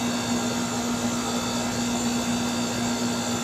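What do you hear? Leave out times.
Steady low hum with one constant tone and fainter high steady tones over a soft hiss, unchanging throughout.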